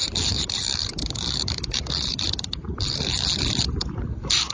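Old Hardy fly reel's click-and-pawl ratchet buzzing rapidly as line moves on or off the spool while a heavy trout is played, with a few brief breaks and easing off near the end.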